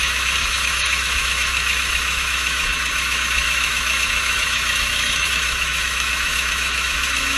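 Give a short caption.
Caterpillar 262B skid steer's diesel engine running steadily.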